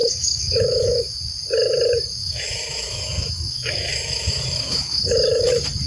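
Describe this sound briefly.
Forest ambience.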